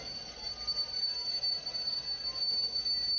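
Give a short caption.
Freight train of covered hopper wagons rolling slowly past, with a steady high-pitched squeal from its wheels: several squealing tones held at once over a low rumble.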